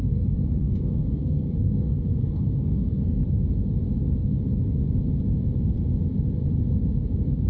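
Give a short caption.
Cabin noise of an Air Arabia Airbus A320 climbing after takeoff, heard from a window seat: a loud, steady jet-engine and airflow rumble.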